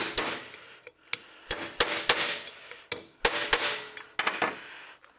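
Carpenter's hammer striking a metal drift to knock a bearing race out of a Toyota Land Cruiser 60 Series rear wheel hub: about a dozen sharp metallic strikes with a short ring, in irregular groups as the drift is moved side to side so the race doesn't cock on an angle.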